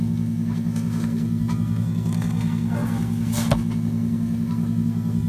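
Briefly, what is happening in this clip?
A steady low hum throughout.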